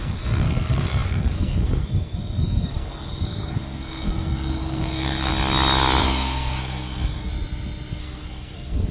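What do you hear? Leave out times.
Electric Align T-Rex 700 DFC RC helicopter in aerobatic flight: its main rotor blades and motor whine steadily.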